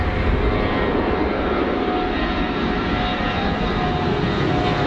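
Engines of a four-engine Airbus A340 at takeoff thrust as it climbs out overhead: a steady rush of jet noise with a faint steady whine from the fans.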